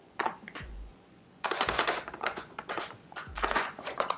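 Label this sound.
plastic packet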